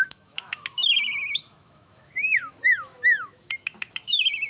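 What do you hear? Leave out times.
Asian pied starling singing in bouts: clear whistled notes that rise and fall, mixed with harsh, rattling chatter and sharp clicks.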